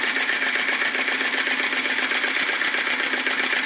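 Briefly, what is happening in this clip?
Retrol VE-01 crossbeam flame-licker (vacuum) engine running steadily with a fast, even mechanical clatter.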